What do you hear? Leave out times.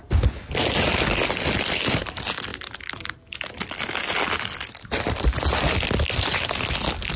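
Close rustling and crinkling handling noise that comes and goes.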